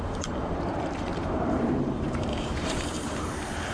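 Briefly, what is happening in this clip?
Wind rumbling on the microphone outdoors, a steady low buffeting.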